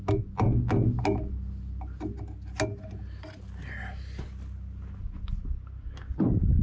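Sharp metallic taps and clinks of a hand tool on the gland end of a backhoe hydraulic cylinder, four in quick succession and one more a couple of seconds later, while working at a stuck snap ring. Two heavier thuds follow near the end.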